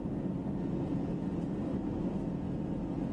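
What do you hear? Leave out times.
Steady cabin drone inside an Airbus A320neo airliner: a low engine and airflow rumble with a faint steady hum, holding even throughout.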